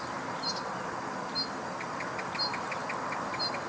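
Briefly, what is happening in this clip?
Wild birds calling.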